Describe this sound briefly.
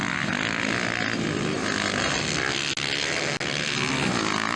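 Motocross bike engines revving hard and backing off as riders race around a dirt track, the pitch rising and falling with each throttle change.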